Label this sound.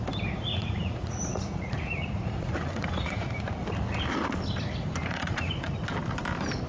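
birds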